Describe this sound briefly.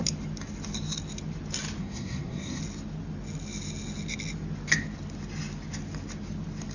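Small scattered clicks and light metallic clinks from fingers handling a miniature brass fitting and fine chain while knotting rigging thread.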